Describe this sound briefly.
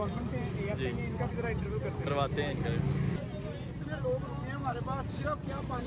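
Several people talking at once, indistinct, over the steady rumble of busy street traffic with motorcycles and auto-rickshaws.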